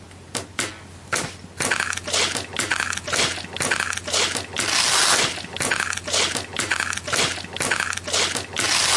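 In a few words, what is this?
clatter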